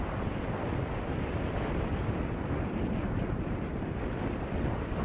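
Steady wind rush on the microphone of a motorcycle-mounted camera, over the low rumble of the motorcycle and its tyres riding on a gravel road.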